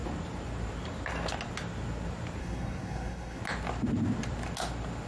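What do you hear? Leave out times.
Scattered light clicks and taps of hands handling the plastic housing and parts of a Husqvarna 323L string trimmer and of a small Allen key.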